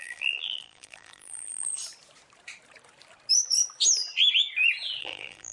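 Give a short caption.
Orange-headed thrush singing: phrases of fast, varied whistles and chirps, some sliding up or down in pitch, separated by short pauses.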